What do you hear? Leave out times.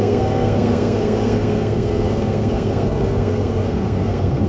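Dodge Ram's 24-valve Cummins turbo-diesel heard from inside the cab while driving.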